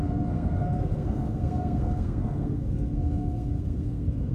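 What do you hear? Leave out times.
Rolls-Royce Trent 7000 turbofans of an Airbus A330-900neo heard from inside the cabin, spooling up as thrust is set for takeoff.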